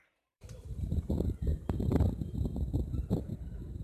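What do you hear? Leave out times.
Birds calling in short, repeated, harsh calls over a low rumble of wind on the microphone.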